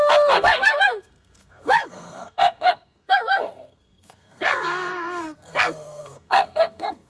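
A pug barking in a string of short barks, mixed with a man barking and growling back at it in imitation of a dog, in a play fight. The exchange opens with one long drawn-out call.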